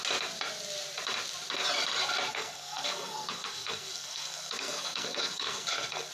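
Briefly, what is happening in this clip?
A metal spoon scraping and stirring onion masala in a non-stick kadhai, with the onions sizzling as they sauté. The scraping comes in quick, irregular strokes.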